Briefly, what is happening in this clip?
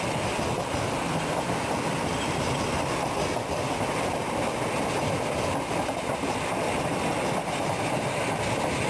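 Trains passing on the track.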